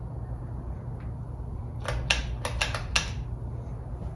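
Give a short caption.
Ceiling fan motor humming steadily.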